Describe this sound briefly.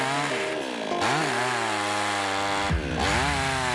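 HAIGE HG-F5200 52cc two-stroke chainsaw running at full throttle on a chainsaw mill, ripping lengthwise through a rotting pine log. The engine pitch sags and recovers several times as the chain bogs down in the cut.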